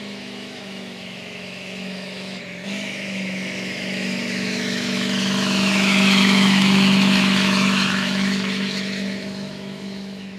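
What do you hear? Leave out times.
Pickup truck engine held at full throttle as the truck drags the pulling sled down the track, at a steady pitch.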